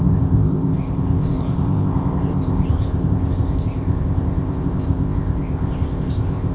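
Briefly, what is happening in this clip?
Steady low outdoor rumble with faint, scattered short bird chirps above it.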